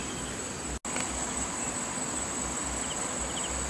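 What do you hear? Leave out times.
Insects shrilling in a steady high drone, with a few faint short chirps over it and a low rumble underneath.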